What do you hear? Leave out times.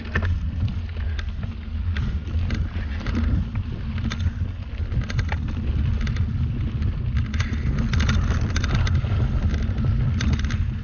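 Wind buffeting the microphone of a mountain bike rolling fast down a dirt and gravel trail, with the crunch of knobby tyres and many small clicks and rattles as the bike hits bumps and stones. The rush grows louder as speed builds.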